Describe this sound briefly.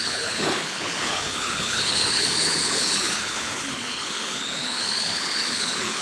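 Electric whine of 21.5-turn brushless RC late model cars lapping a dirt oval.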